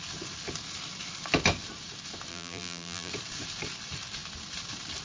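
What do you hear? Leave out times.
Rice and salted octopus sizzling in a hot wok while being stir-fried, the spatula scraping and clicking against the pan.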